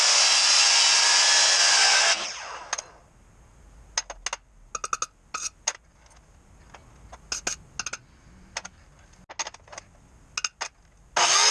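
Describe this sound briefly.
Miter saw cutting steel strut channel in three long runs with a high, steady whine.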